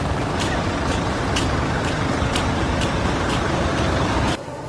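Footsteps in slide sandals on paving stones, about two steps a second, over a steady low rumble of road traffic. Both cut off suddenly near the end.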